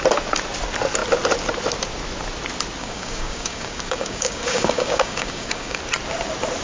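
Handling noise of a plastic trail camera being strapped to a pine trunk: irregular clicks, taps and rustles of the housing and mounting strap against the bark and hands, with a few sharper clicks.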